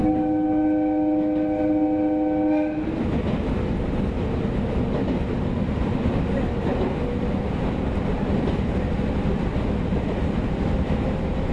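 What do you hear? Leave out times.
Running sound of an Abukuma Express 8100 series AC electric train (thyristor phase control), heard aboard: a steady rumble of wheels and running gear.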